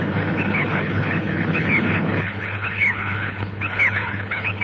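A flock of gulls calling, with many short squawks overlapping one another, over a low steady hum.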